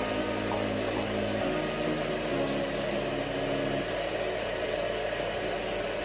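Steady machinery drone with a constant noise haze and a few low held tones that shift pitch a couple of times.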